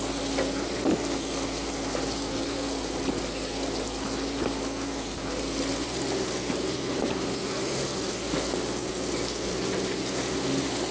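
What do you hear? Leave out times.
Off-road vehicle engine running at a steady hum while driving through deep flood water, with a constant hiss of churned water.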